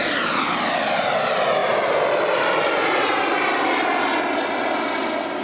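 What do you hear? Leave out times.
Radio-controlled model jet's engine during take-off: a high thin whine rises in pitch.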